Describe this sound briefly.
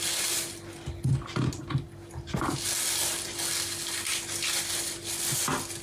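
Kitchen knife cutting the seeds out of apple pieces held in the hand: crisp slicing and scraping in three stretches, with a few sharp clicks in between. A faint steady hum lies under it.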